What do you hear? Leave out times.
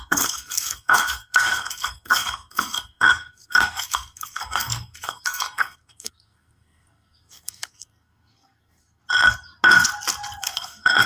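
Stone pestle grinding and knocking fried chillies, shallots and tomato against a stone mortar (cobek and ulekan) to make sambal.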